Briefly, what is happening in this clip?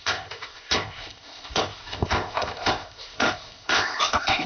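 An adze (keser) chopping into mulberry wood to hollow out a saz body.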